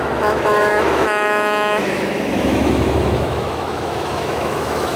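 Truck horns sounding from a passing convoy: two short toots, then a longer horn blast of under a second, about a second in. A heavy diesel truck's engine and tyres then go by close to the road, swelling and fading.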